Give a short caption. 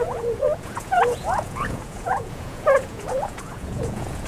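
A covey of Gambel's quail feeding on the ground, giving many short, soft chirps and squeaky contact calls.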